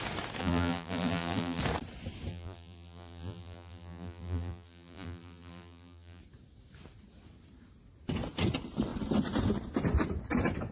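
Footsteps crunching over snow while a sled is pulled along. The crunches come in irregular clusters, loudest about half a second in and again for the last few seconds, with a quieter stretch between.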